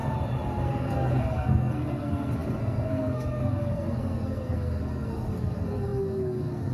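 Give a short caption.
Electric tram's traction drive whining as it pulls away.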